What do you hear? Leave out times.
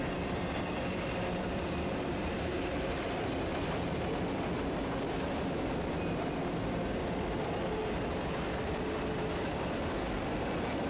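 Freight train of enclosed autorack cars rolling past at close range: a steady, loud noise of steel wheels on rail with some clickety-clack over the rail joints.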